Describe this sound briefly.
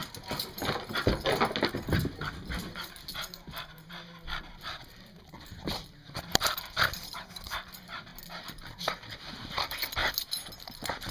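An excited beagle tearing around the house, making dog sounds amid a run of irregular knocks, thumps and scuffles from its scrambling paws and rough play.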